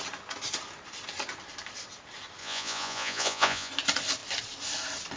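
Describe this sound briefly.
Die-cut cardstock being folded and creased by hand on a cutting mat: irregular rustles, scrapes and small taps of card.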